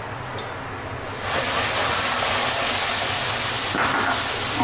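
Semolina frying in hot oil in an aluminium kadai: it starts to sizzle about a second in and settles into a steady hiss, with a light knock near the end.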